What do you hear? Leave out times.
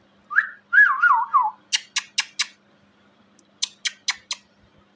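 Indian ringneck parakeet whistling.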